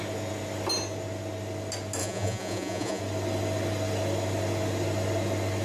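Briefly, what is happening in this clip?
Metal lathe running, its motor and gearing humming steadily as it turns a steel bar, with scattered sharp metallic clicks and clinks.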